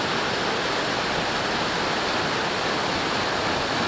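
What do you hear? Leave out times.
Rushing water: a steady, unbroken rush of fast-flowing or falling water that holds an even level throughout.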